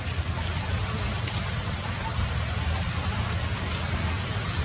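Rain falling and dripping on forest leaves, an even steady patter with faint scattered drips, over a constant low rumble.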